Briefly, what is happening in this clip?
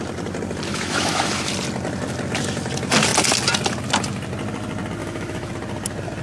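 A boat's outboard motor running steadily.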